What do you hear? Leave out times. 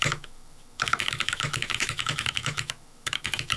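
Typing on a Helix Lab Aaru TKL mechanical keyboard with lubed Cherry MX Black linear switches and PBT keycaps: fast runs of keystrokes with brief pauses between them.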